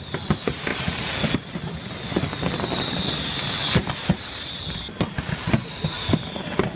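Large aerial fireworks display: shells bursting in quick, uneven bangs, several a second, over a steady high hiss that swells in the middle.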